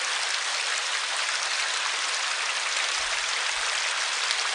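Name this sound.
water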